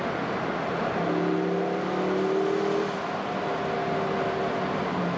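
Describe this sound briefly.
Car driving through a road tunnel, heard from inside the cabin: steady engine and tyre noise.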